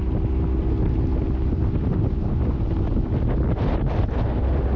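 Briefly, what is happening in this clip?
Small motorboat under way, its engine running with a steady hum, with wind buffeting the microphone.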